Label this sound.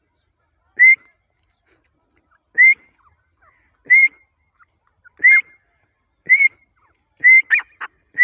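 grey francolin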